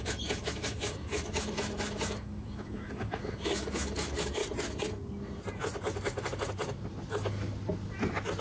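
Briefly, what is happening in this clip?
Trigger spray bottle pumped over and over, squirting cleaner onto a rusty hand-drill frame.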